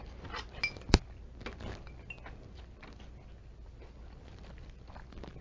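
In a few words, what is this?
chewing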